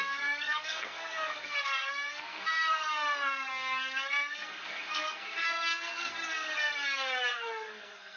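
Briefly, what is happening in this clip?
A handheld electric power tool's motor running against wood, its pitch sagging and recovering as load changes.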